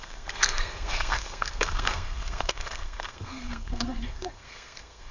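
Footsteps crunching on dry ground and brushing through dry scrub, a scatter of short crackles and clicks over a low rumble. A brief low voice sound comes about three seconds in.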